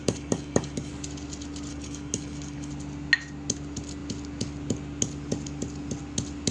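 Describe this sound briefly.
Stone pestle crushing and grinding boiled red chilies in a stone mortar.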